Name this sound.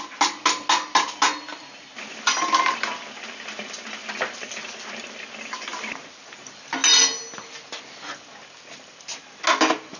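samovar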